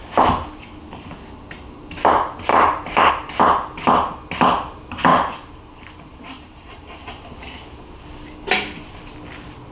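Knife chopping a potato on a plastic cutting board: one chop, then a run of seven chops about two a second, and one more near the end.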